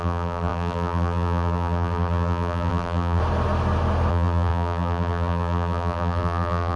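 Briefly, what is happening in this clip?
Tractor-driven wheat thresher running steadily at working speed, its drum and blower humming over the Fiat 640 tractor's diesel engine, in one even, unbroken drone.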